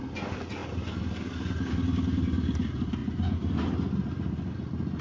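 A motorcycle engine running in the background with a fast, even pulsing, getting louder about one and a half seconds in. A light metallic click comes near the end.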